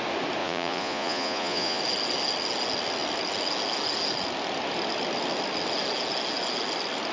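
Spinning surfcasting reel being wound in steadily, a continuous whirring with a faint high whine from about half a second in, over the rush of surf.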